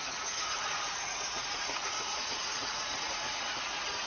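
Steam traction engine driving a circular saw bench by a long flat belt: a steady mechanical running noise with a rapid light beat and a hiss.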